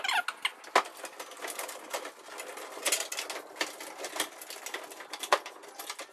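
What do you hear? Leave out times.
A steel Model T Ford door and its hinge hardware being handled and fitted against the car body: faint, scattered clicks and taps of metal on metal.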